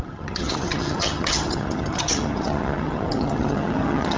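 Crunchy bites and chewing of food close to the microphone, with a run of sharp crackly clicks in the first couple of seconds, over a steady low hum.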